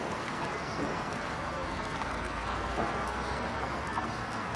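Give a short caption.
Renault Trafic van's diesel engine idling with a steady low hum.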